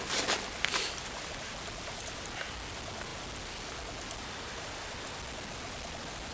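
Wood campfire burning with a steady hiss and scattered crackles and pops. There is a short cluster of louder bursts about half a second in.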